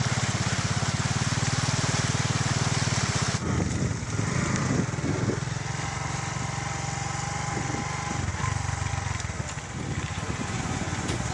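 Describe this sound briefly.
Motorbike engine running through a shallow stream crossing, with water splashing around the wheels.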